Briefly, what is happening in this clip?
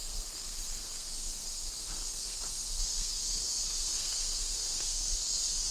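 Steady, high-pitched chorus of insects, with a low rumble underneath and a few faint, soft crackles.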